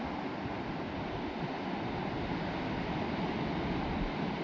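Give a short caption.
Sea surf breaking and washing up a sandy beach: a steady rushing wash of waves, with wind rumbling on the microphone.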